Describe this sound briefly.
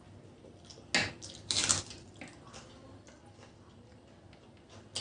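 Close-up eating sounds of rice and curry eaten by hand: wet lip smacks, chewing and fingers squishing rice on a plate, as irregular sharp wet clicks.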